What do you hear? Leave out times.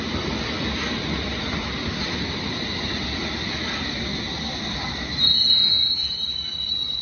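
London Underground Metropolitan line S8 Stock train running into the platform, its wheels rumbling on the rails and its motor whine falling in pitch as it slows.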